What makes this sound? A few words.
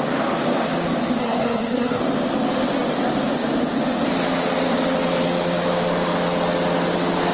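blimp engine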